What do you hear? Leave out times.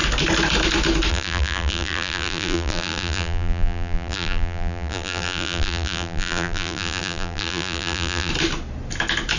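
Typing on a computer keyboard: quick runs of key clicks broken by short pauses.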